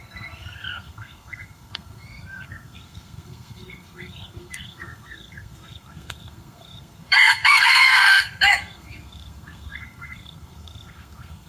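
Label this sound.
rooster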